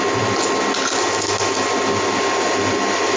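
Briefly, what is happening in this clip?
Steady hiss of a pot of soup simmering on an induction cooker.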